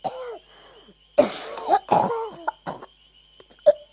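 A person coughing in a rough, hacking fit: a short cough, then a long loud spell of coughing about one and a half seconds in, and a few single coughs, the last one near the end.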